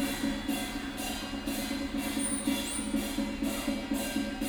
文龍宮, 鼓山區 - Puja
At Temple Square, Puja
Sony PCM D50+ Soundman OKM II